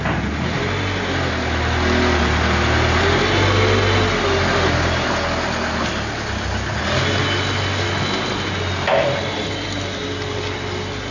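Thaler KL 461/A mini loader's engine running steadily as the machine drives, its pitch shifting a little. About eight and a half seconds in there is a single sharp metallic clank.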